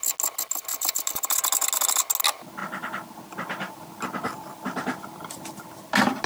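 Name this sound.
knife chopping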